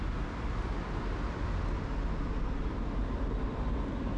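Distant rumble of an approaching freight train hauled by diesel locomotives: a steady low rumble under a hiss, slowly growing louder.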